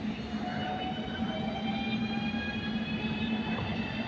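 Electric train pulling away: a whine of several tones slowly rising in pitch, over a steady low hum.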